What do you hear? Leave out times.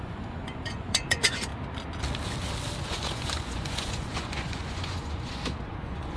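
Backpacking canister stove burning steadily under a pot of water, a constant gas hiss.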